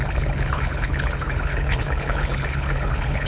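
Steady low hum under a bubbling, crackling hiss from a steaming seafood pot, with small wet clicks of chewing.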